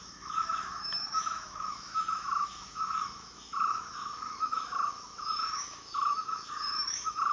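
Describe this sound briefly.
Outdoor bird and insect chorus.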